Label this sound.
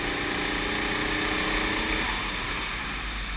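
kart engine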